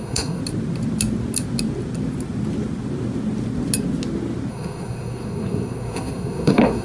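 Sharp little clicks of a steel pick against a small metal paintball regulator part as it is worked over by hand, a few scattered ticks, then a duller knock about six and a half seconds in.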